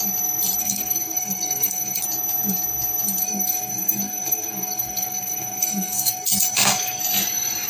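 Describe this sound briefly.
Mini lathe turning metal.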